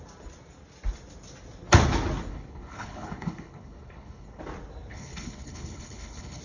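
Knocks from something out of view: a small knock about a second in, then a loud, sharp bang about two seconds in that trails off briefly, with lighter knocks around them. A steady faint hiss sets in about five seconds in.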